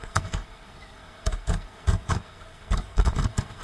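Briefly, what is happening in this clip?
Typing on a computer keyboard: irregular single keystrokes.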